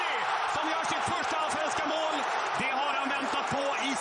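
Football stadium crowd cheering a goal just scored, a steady loud roar, with a man's excited voice over it.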